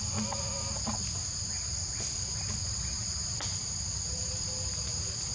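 Steady high-pitched drone of insects in the forest undergrowth, holding two even pitches, over a low rumble. A single sharp click about three and a half seconds in.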